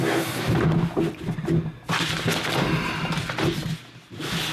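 Rustling of a protective wrap sheet and irregular knocks as the heavy aluminium Razer Core X eGPU enclosure is handled and set down on a wooden desk, the loudest knock about a second in.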